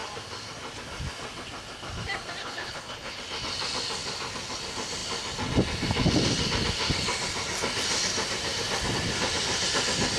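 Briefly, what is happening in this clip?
Steam locomotive working a passenger train past.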